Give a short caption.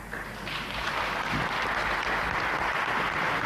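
Delegates in a large conference hall applauding.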